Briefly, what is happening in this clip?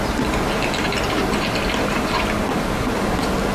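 A person eating: chewing with small, irregular clicks of tableware against dishes, over a steady faint hum.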